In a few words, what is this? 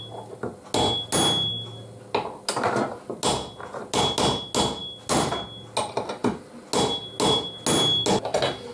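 hammer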